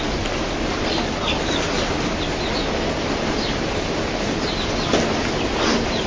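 Small birds chirping in the background, many short, high, falling chirps over a steady outdoor hiss. A couple of soft sounds of rice and curry being mixed by hand come through about four and a half and five and a half seconds in.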